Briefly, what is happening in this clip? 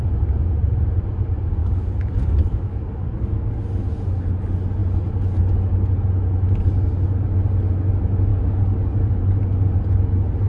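Inside the cabin of a 2001 BMW 740i on the move.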